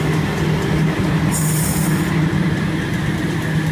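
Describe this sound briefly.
Sydney Trains Oscar (H-set) electric train running in along the platform, a steady low hum that grows louder as the cars pass.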